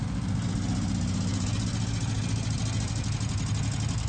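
Air-cooled flat-four engine of a Volkswagen Type 2 bay-window bus running steadily at low revs as the van rolls slowly past.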